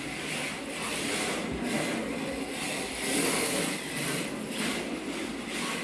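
A 1/10-scale RC drift car being driven: a noisy whirr and scrub that swells and fades irregularly, about once a second.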